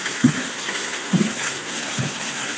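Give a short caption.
Water rushing steadily along a wooden flume and splashing onto the buckets of an overshot waterwheel.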